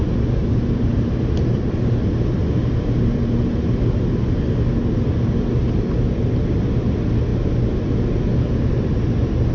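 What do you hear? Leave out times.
Steady low rumble of water pouring through a dam's spillway gates and churning in the river below.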